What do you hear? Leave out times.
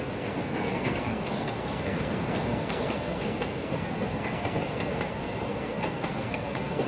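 Container freight train rolling past: a steady rumble of steel wheels on rail.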